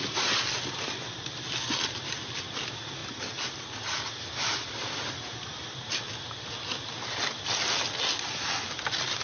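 Dry leaf litter rustling and crackling in irregular bursts.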